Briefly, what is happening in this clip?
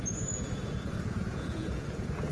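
Steady low rumble of motor vehicle engines and street traffic, from a scooter and passing motorcycles at a roadside.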